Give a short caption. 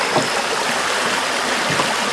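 Steady rush of running stream water.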